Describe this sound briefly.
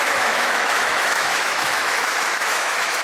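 Applause from a small crowd of players and spectators, many hands clapping together.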